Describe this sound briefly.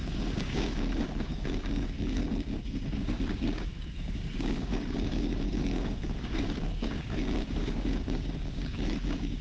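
Wind buffeting the microphone of a camera carried on a mountain bike, over the continuous rumble and rattle of the bike rolling along a trail.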